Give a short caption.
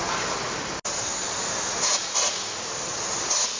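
Compressed-air hiss of a paint spray gun, steady runs broken by several brief louder blasts.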